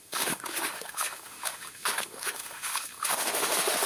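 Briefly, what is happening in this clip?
Water splashing and sloshing as a plastic toy vehicle is swished by hand through foamy, muddy water, with light plastic clatter.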